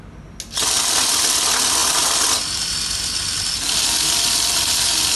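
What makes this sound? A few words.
robot motor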